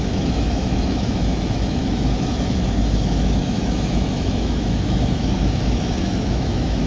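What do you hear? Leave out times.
Steady background noise of the recording microphone: an even hiss with a low rumble underneath, unchanging throughout, with no distinct events.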